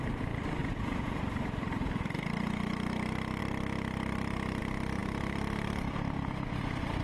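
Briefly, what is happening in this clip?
Kart engine recorded onboard, close to the mic, revving up along the straights and dropping off into the corners, the pitch rising and falling again and again over the lap.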